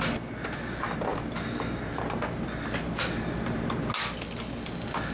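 Handling clicks from a 1966 Mercury TR 8000 (Philips EL-3301) cassette recorder as its hinged lid is lifted and its controls are worked: a handful of light plastic clicks and knocks, with one sharper, louder click about four seconds in.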